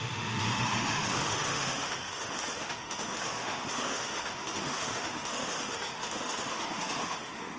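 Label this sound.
freight train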